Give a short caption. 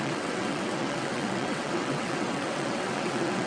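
A steady hum with a layer of hiss, holding level and pitch without a break.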